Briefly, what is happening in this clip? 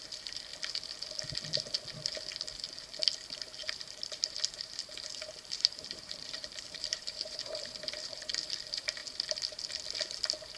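Underwater ambience picked up by a diving camera: a steady hiss with dense, irregular crackling clicks and a faint steady hum, plus a couple of soft knocks.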